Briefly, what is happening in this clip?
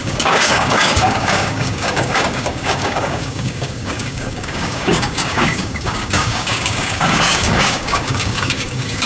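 Train of open coal wagons rolling past close by.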